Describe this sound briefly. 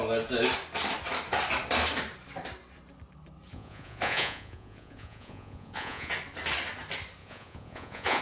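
Feeding tongs clicking and knocking in a glass terrarium while picking up a dropped beetle grub.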